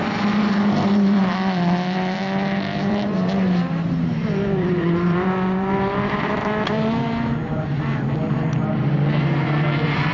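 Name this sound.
race car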